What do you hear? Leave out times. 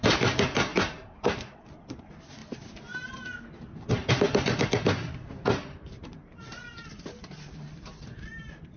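Steel cleaver chopping rapidly on a thick wooden chopping block.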